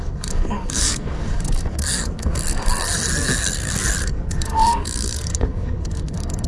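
Spinning reel being cranked to bring in line, its gears giving a rapid ratcheting clatter of clicks. There is a steady low rumble underneath.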